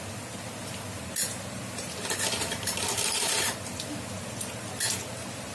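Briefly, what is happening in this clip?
Old domestic sewing machine stitching cloth.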